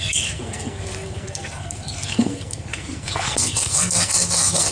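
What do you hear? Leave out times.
Hens clucking now and then over a quiet yard while small fish are picked over on wet stone.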